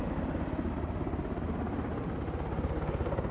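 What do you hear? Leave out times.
UH-60M Black Hawk helicopter running close by, its twin turboshaft engines and rotor giving a loud, steady whine and fast blade thrum.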